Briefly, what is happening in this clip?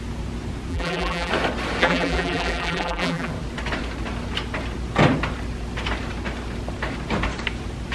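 Desktop printer printing a label sheet: a stretch of mechanical running as the paper feeds through, with scattered sharp clicks and a knock from the mechanism.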